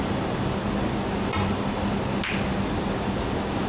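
A snooker shot: two sharp clicks about a second apart, the first the louder, as the cue ball is struck and meets a red, over quiet arena room tone.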